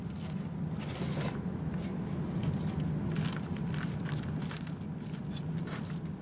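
Clear plastic laminating film crinkling and crackling in short irregular bursts as it is stretched by hand and pressed onto the foam body of an RC airplane, over a steady low hum.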